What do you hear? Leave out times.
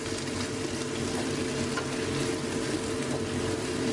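Minced chicken frying with shallots and garlic in a frying pan, sizzling as a wooden spatula stirs it; later shredded cabbage and carrot are frying, slightly quieter. A steady low hum runs underneath.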